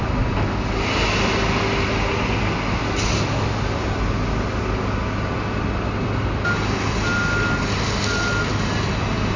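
Class 37 diesel locomotive's English Electric V12 engine idling with a steady low drone. A hiss of air comes about half a second in, and three short high beeps sound a little past the middle.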